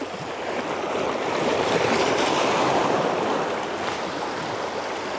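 Small sea waves washing over a rocky shoreline: a steady rush that swells about two seconds in and slowly eases.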